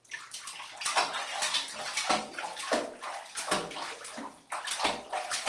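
A toddler splashing his hands in bathwater in a tub: a quick, irregular run of splashes and sloshing that starts a moment in.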